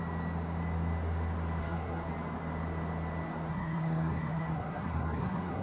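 Steady low machine hum with a few steady tones in it, and one faint click about five and a half seconds in.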